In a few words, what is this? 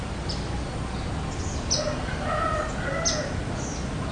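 rooster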